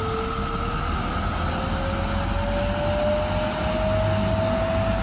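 Isuzu mechanical broom sweeper truck running its cleaning gear: a loud, steady drone and hiss with a low rumble, and a whine that rises slowly in pitch throughout.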